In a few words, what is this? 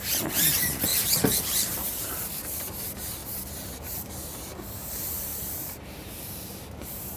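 fishing pole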